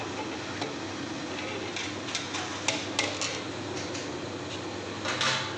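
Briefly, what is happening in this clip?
Biomass wood pellet stove running, its blower fan and fire giving a steady rushing noise.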